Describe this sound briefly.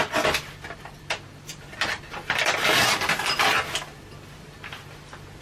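Plastic bags, paper and foil wrapping crinkling and rustling in several bursts as packaged food is unwrapped by hand, with a few light clicks and knocks on the counter.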